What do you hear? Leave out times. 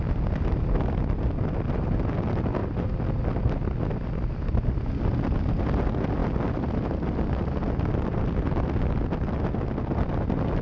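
Heavy, steady wind noise on a GoPro microphone riding a Harley-Davidson motorcycle at highway speed, with the motorcycle's engine under it.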